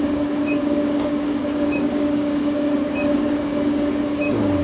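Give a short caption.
Steady hum of a TIG water-cooler pump and the induction heater's cooling fan.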